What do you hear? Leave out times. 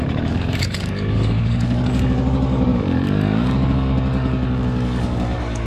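Dirt bike engine revved up and down over and over in short bursts of throttle as the bike is worked slowly through tight, brushy trail. Scattered knocks and clatter come in over the engine.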